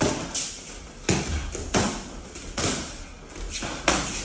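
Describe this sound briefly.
Punches thrown with boxing gloves landing on gloves and body.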